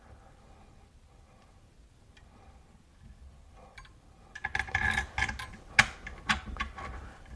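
Hands fitting a washer and mounting hardware onto a faucet's threaded shank under a sink: faint handling at first, then a cluster of small clicks and rubbing in the second half, with one sharper click near the end.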